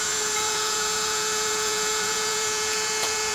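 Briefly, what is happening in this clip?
A rotary power tool running a cutting bit through a plexiglass sheet: a steady whine of several even tones.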